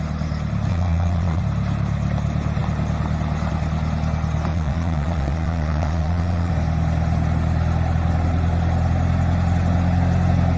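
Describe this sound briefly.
A 1964 Massey Ferguson 135 tractor engine running steadily as the tractor is driven.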